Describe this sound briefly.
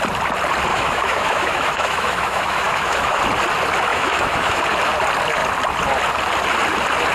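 Lake water washing and splashing against a moving sailboat's hull close to the microphone: a steady rush with frequent small, irregular splashes.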